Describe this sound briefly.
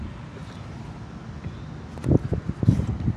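Paper food wrapper rustling and crinkling close to a phone microphone, with clicks and knocks as the phone is handled. Later come sips from a fountain-drink cup through a straw and low bumps of handling.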